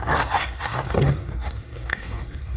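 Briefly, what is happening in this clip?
Potassium salt crystals poured from a can into a plastic tub of water and stirred by hand.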